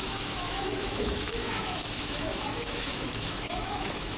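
Chickpea-flour batter sizzling in a hot frying pan as it is spread out with a ladle: a steady, soft crackling hiss.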